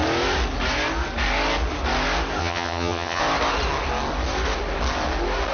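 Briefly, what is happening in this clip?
Pickup truck engine revving hard, rising in pitch again and again, as the truck spins donuts in a burnout, with its rear tires spinning and squealing on the pavement.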